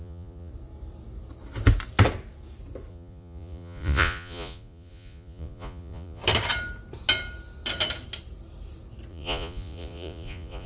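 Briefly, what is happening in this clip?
Serrated kitchen knife slicing peeled raw potatoes on a plastic cutting board.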